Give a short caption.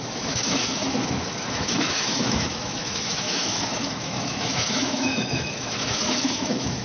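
Vertical snack packing machine with a measuring-cup filler running through its cycle.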